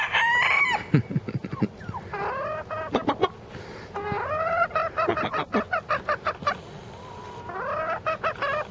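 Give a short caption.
Chickens clucking close by in quick runs of short notes, broken by several long drawn-out calls from a rooster crowing.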